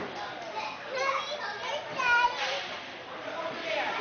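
Young children's voices shouting and chattering indistinctly across an ice rink, with a high-pitched call standing out about two seconds in.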